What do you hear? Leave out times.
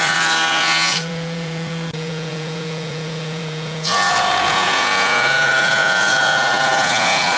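Jointer running with a steady motor hum while pieces of wood are fed across its cutterhead.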